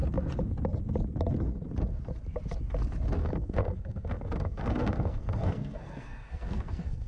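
Canoe being handled by two people: a run of irregular knocks and clatters against the hull over a low wind rumble on the microphone.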